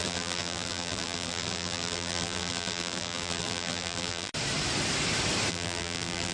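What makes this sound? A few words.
waterfall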